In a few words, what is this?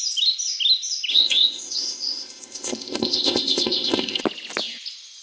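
birds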